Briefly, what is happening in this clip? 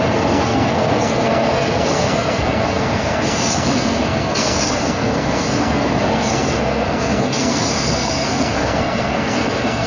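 Freight train cars rolling past: a continuous rumble and rattle of steel wheels on rail, with brief high wheel squeals several times.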